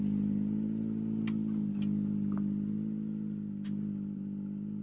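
A side-by-side UTV's engine running at a steady idle, its pitch picking up slightly at the start, with a few light clicks and knocks over it.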